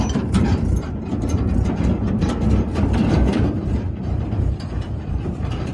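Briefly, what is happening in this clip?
Mahindra 475 DI tractor's diesel engine running as it pulls a steel tipping trailer, with the trailer's body and hitch rattling and clanking over rough ground.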